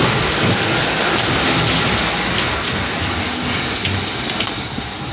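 Steady rain falling, with scattered light clicks and a sharper tap about four seconds in; the rain eases slightly after that.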